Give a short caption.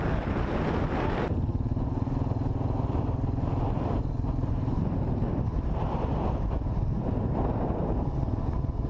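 Quad bike engine running steadily at road speed.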